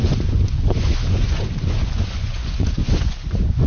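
Wind buffeting the microphone with a continuous low rumble, over leaves and branches rustling and footsteps as people push through dense scrub.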